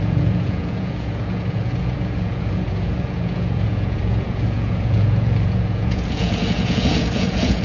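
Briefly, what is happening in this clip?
Juki industrial sewing machine running steadily, its motor humming and needle stitching rapidly, as a collar is sewn onto a garment's neckline. A few brief hissing sounds lie over it.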